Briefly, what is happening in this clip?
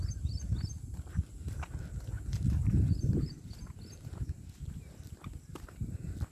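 Footsteps on a concrete path.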